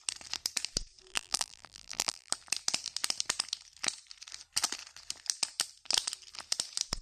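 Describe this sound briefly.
Hard plastic candy-egg shells clicking, tapping and scraping against each other in the hands, with crinkling of wrappers throughout.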